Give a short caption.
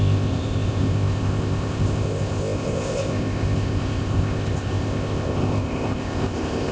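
Bus engine and traffic running steadily on a rain-wet road.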